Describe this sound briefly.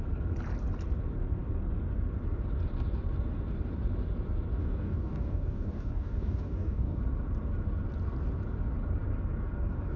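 Steady low rumble of an industrial harbour.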